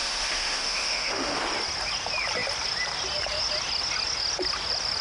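Steady, high insect chorus with a fine pulsing trill, like crickets or cicadas in tropical forest. A short rushing hiss about one and a half seconds in, and scattered faint short chirps.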